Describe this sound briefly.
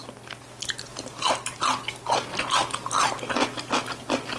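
Chewing and crunching of crisp Korean glazed fried chicken pieces (dakgangjeong), a steady run of short crackles from bite after bite.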